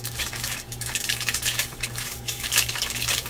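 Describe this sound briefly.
Foil wrapper of a Bowman Draft jumbo trading-card pack being torn open and crinkling in the hands.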